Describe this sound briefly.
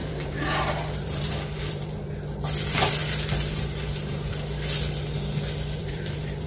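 A dosa sizzling in a hot pan while a spatula scrapes under it and folds it over.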